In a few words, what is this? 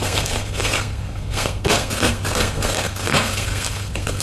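bubble wrap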